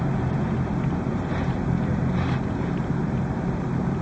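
Steady low hum over a faint hiss: background room tone with no distinct event.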